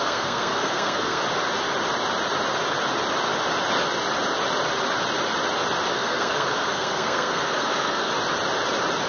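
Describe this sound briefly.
Heavy rain falling steadily on tree leaves and the ground, an even hiss of water.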